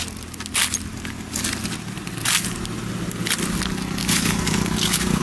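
Footsteps in flip-flop sandals crunching on dry fallen leaves and gravel, about one step a second. A low steady hum grows louder in the second half.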